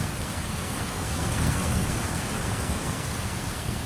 Bauhausplatz, Ziebigk, Dessau-Roßlau, Deutschland - Gewitter am Bauhausplatz | thunderstorm at bauhausplatz
Prasselnder Regen auf einer Balkonüberdachung, der Wind peitsch Regen gegen Gebäude und Bäume, ein großer Birnbaum biegt sich im Wind, Donner |
pattering rain on an balcony canopy, storm blows rain against houses and trees, a big bear bends in the wind, growling thunder